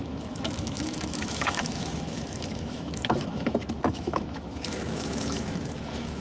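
Water dripping and splashing beside a small fishing boat as a set fishing line is hauled in, with a few sharp knocks in the middle.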